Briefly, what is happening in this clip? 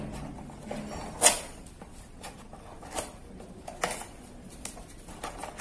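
Small cardboard box being handled as its paper seal sticker is picked at and peeled and the flap pulled open: soft paper rustling broken by a few sharp crackles and clicks.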